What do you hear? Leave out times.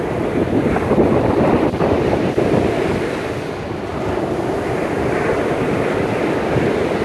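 Small waves washing up the sand and drawing back in shallow water, a steady hiss that swells and eases slowly, with some wind buffeting the microphone.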